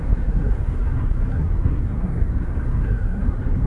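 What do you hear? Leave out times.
Small motor-driven log splitter running with a steady low rumble as logs are pushed through its wedge.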